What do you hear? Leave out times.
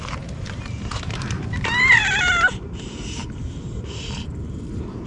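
A cat meowing.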